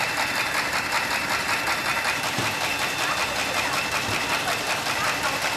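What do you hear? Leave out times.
Paper folding machine running steadily at speed, a fast, even mechanical clatter as sheets are fed, folded and carried out on the delivery belts.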